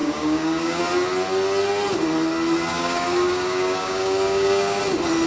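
Honda CB400 Super Bol d'Or's 400 cc inline-four with HYPER VTEC Revo at full throttle, held high around 11,000–12,000 rpm. The note dips briefly at three quick upshifts, right at the start, about one and a half seconds in and about four and a half seconds in, and climbs slowly again after each.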